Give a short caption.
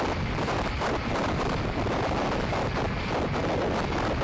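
Wind blasting across the microphone held outside a fast-running express train, over the train's steady rumble and rattling wheel noise on the track. A loud, unbroken roar throughout.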